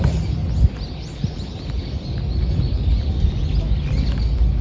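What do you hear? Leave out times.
Outdoor ambience: a steady low rumble with faint, scattered bird chirps.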